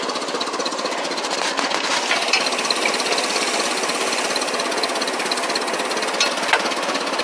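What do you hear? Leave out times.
Ford 9N tractor's four-cylinder flathead engine running steadily, with a few sharp clicks now and then.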